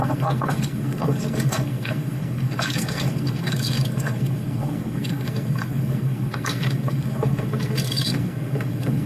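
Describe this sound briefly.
Purple pincher hermit crabs scrabbling and digging in a sand substrate: irregular light clicks, scratches and patter of legs, shells and grains, a few sharper knocks among them, over a steady low hum.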